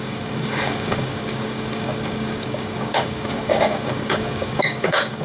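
Light handling noise, then several sharp clicks and taps, about five in the second half, as hands fit and press down the white cover pieces over a breaker panel.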